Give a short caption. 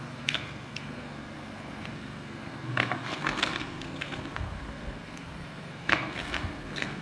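Plastic toy building blocks clicking and clattering as they are pressed together and rummaged through in a loose pile, in clusters of sharp clicks with short pauses between.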